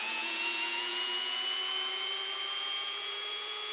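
Hilti SFE 2-A12 12-volt cordless drill driver driving a small lag screw into pine: a steady motor and gearbox whine that creeps slowly upward in pitch, then drops abruptly to a lower whine right at the end. The screw goes in without difficulty.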